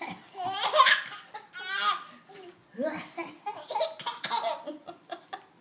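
A baby laughing in repeated bursts of giggles and belly laughs.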